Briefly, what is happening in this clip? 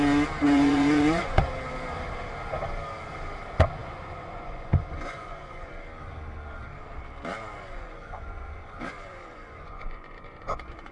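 Two-stroke dirt bike engine being ridden hard.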